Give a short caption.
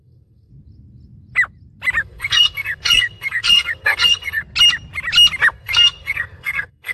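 Grey francolins calling.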